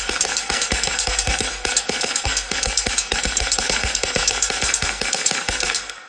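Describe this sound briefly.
Tippmann Ordnance .22 LR Gatling gun fired by turning its hand crank.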